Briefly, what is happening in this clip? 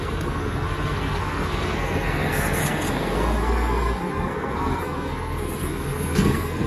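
Diesel engine of an Iveco side-loader recycling truck running as it creeps up the street.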